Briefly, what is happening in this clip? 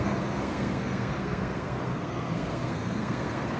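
Road traffic passing on a multi-lane city road: a steady wash of engine and tyre noise with a low engine hum underneath.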